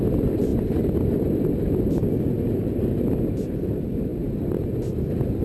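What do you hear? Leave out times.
Honda Africa Twin 750's V-twin engine running steadily while riding, heard from a camera on the bike under heavy low wind rumble on the microphone.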